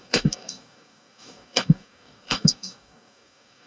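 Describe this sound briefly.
Sharp clicks from a computer being operated, single and in quick pairs.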